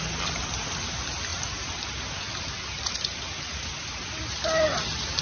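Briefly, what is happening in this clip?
Hands digging in wet, waterlogged mud: soft wet squelches and trickling over a steady watery hiss.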